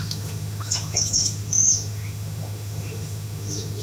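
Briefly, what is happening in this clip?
Small birds chirping in four short bursts of quick, high calls.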